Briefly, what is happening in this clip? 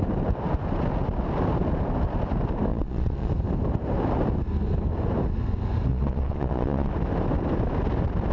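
A 90 hp outboard motor pushing a bass boat at high speed, running steadily through a top-speed run, with wind buffeting the microphone.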